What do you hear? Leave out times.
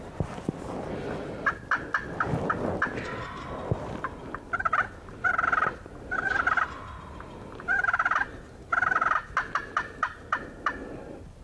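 Wild turkey gobbling.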